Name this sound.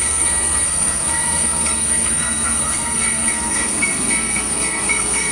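diesel locomotive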